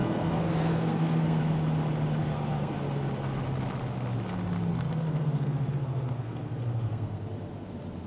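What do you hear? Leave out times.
Toyota MR2 Turbo's turbocharged four-cylinder engine heard from inside the cabin under hard acceleration on track.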